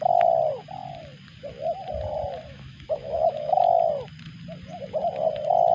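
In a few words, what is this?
dove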